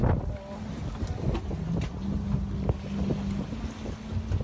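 Wind buffeting the microphone on the deck of a fishing boat, with a loud gust right at the start, then steadier wind and sea noise over a low steady hum from the boat's engine, and a few short knocks.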